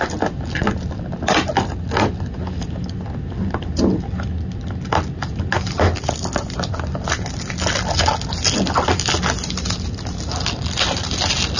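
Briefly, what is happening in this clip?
Plastic shrink wrap being picked at, torn and peeled off a Blu-ray case: scattered sharp clicks and short crackles.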